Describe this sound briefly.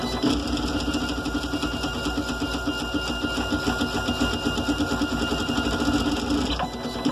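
GARCAD 3D printer's motors driving the print head at 400 mm/s with 16 m/s² acceleration: a fast, constantly shifting mechanical buzz and whine as the head darts back and forth.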